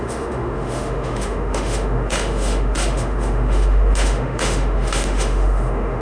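A tarot deck being shuffled by hand in an overhand shuffle: a soft, continuous rustle of cards with a few sharp card snaps. A low rumble swells about three and a half seconds in.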